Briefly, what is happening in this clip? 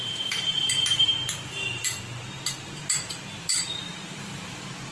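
A spoon clinking and tapping against a glass bowl and a plate as thick hung curd is scooped out and dropped onto raw chicken, in scattered separate taps.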